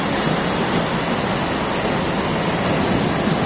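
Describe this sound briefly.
Small waves washing and breaking against shoreline rocks.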